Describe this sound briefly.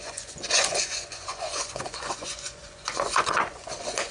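Paper pages of a picture book rustling as they are handled and turned, in several short bursts.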